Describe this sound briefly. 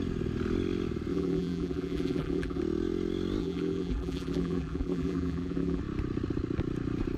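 Dirt bike engine running under way, its revs rising and falling, with clattering and knocks over rough ground.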